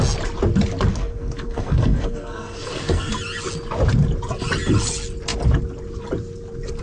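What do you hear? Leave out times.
Sea water slapping and splashing against a small boat's hull, with wind gusting on the microphone over a steady low hum.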